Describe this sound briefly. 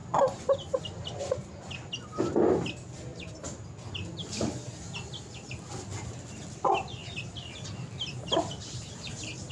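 Aseel rooster clucking in short, scattered calls while it feeds.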